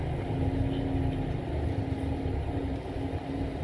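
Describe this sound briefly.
A bus's engine and road noise heard from inside the passenger cabin, running steadily as the bus drives.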